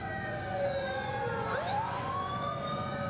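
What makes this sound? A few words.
siren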